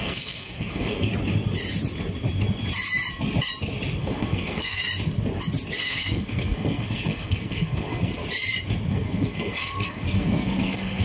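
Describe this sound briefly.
A pair of coupled Class 444 electric multiple units departing and rolling past, with repeated short bursts of high-pitched wheel squeal and clatter from the wheels over the rails.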